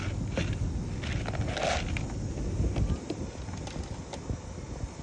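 A zebra feeding from a bucket at the car window makes scattered crunches and knocks, the loudest about one and a half seconds in, over a low rumble that fades about three seconds in.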